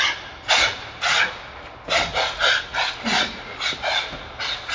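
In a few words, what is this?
interval timer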